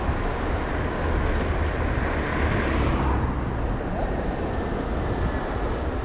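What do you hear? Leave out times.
Wind rushing over the microphone of a moving bicycle, with a steady low rumble of tyres on the road.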